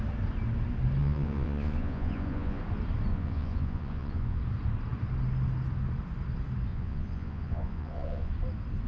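Outdoor ambience of wind rumbling on the microphone with faint distant road traffic. It cuts off suddenly near the end.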